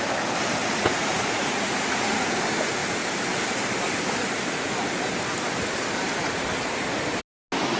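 Whitewater river rapids rushing in a steady, even wash of noise. The sound drops out for a moment near the end, then resumes slightly quieter.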